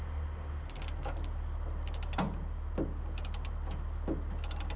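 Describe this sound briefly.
Diesel truck engine idling with a steady low drone.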